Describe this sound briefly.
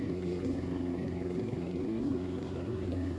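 Walk-behind petrol lawn mower running at a steady, unchanging engine speed while being pushed across the lawn.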